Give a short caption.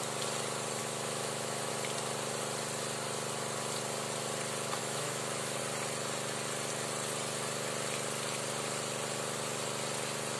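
Small engine-driven water pump running steadily at one constant speed, feeding water through the hose into the hand-turned drill pipe of a well being bored.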